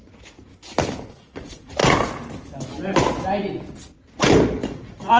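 Badminton rally: five sharp racket strikes on the shuttlecock, about a second apart, the last one the loudest of the run.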